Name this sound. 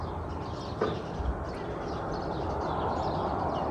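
birds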